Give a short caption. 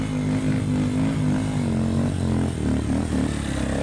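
Dirt bike engines running and revving.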